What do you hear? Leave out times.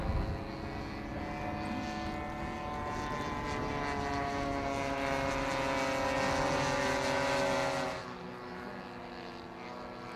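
Radio-controlled model aircraft engines running with a steady propeller drone whose pitch drifts slowly. The sound grows a little louder.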